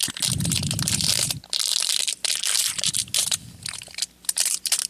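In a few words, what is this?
foil wrapper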